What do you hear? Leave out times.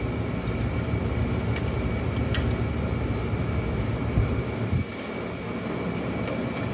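A steady mechanical hum, like a shop air conditioner, runs under a few sharp clicks and taps as a metal ruler is handled against the wall.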